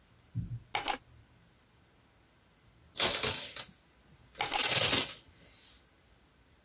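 Two sharp clicks about a second in, then curtains pulled open in two strokes, a rustling slide with light clinks of the curtain runners on the rod, the second stroke louder.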